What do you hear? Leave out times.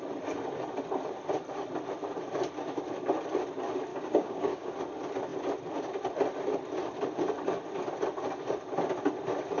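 LG TurboWash 6 Motion front-loading washing machine in its first rinse: the direct-drive drum starts turning and the wet laundry tumbles and sloshes in the rinse water.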